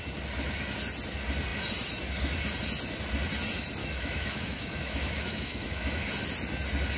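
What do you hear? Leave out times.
Canadian Pacific freight train cars rolling past on the rails: a steady low rumble of wheels and cars, with a high screech from the wheels that swells and fades over and over.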